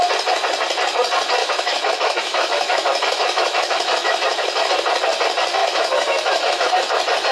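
Spirit box scanning through radio frequencies: steady, rapidly chopping static.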